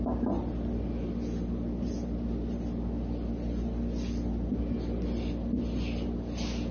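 Gloved hand rubbing and smoothing wet acrylic paint over a canvas, a series of soft swishing strokes. A few light knocks come shortly after the start and again around four and a half and five and a half seconds in.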